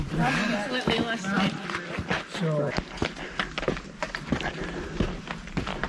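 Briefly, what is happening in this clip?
Footsteps on bare sandstone with the tapping of a trekking pole, a string of short sharp clicks, and faint voices of other hikers now and then.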